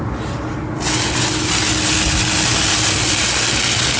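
Steady crinkly rustling of craft supplies being handled, starting about half a second in.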